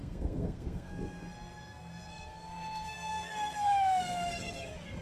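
An RC FunJet plane flying past at speed: the high whine of its electric motor and propeller grows louder, peaks about four seconds in, then drops in pitch as it passes and moves away. Wind buffets the microphone in the first second or so.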